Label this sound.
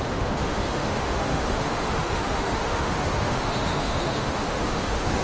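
wind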